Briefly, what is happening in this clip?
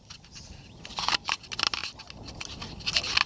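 Lake water slapping against the side of a small riveted metal boat, with scattered clicks and knocks on the hull and an uneven low rumble of wind on the microphone.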